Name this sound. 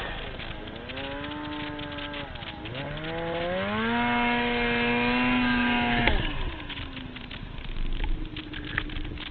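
snowmobile engine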